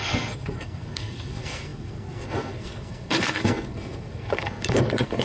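Knocks and clunks from handling a heavy metal networking unit as it is turned over, starting about halfway in. Before that there is only a low steady background noise.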